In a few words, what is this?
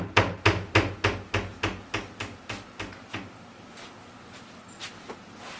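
footsteps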